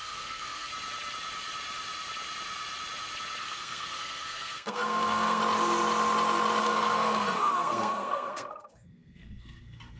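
A spindle sander runs steadily while a guitar headstock is shaped against its drum. About halfway through, a louder drill press takes over, boring the tuner holes in the headstock. Near the end its motor winds down, falling in pitch, and stops.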